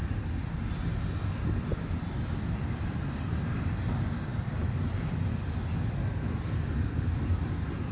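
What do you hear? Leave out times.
Double-stack intermodal freight train's well cars rolling past on the rails: a steady low rumble of wheels on track.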